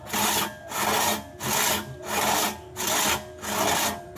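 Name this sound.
hand saw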